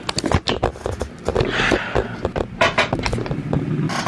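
Handling noise close to the microphone: irregular clicks, knocks and rustling as the camera is gripped and adjusted.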